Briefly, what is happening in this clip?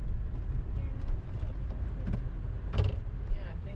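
A 4x4's engine and tyres rumble on a rough dirt trail, heard from inside the cabin. Scattered clicks and knocks come through from the bumpy ground.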